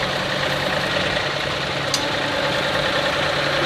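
Compact loader tractor's engine idling steadily, with one light click about two seconds in.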